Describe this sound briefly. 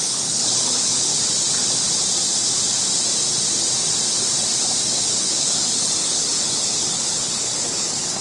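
Cicadas buzzing.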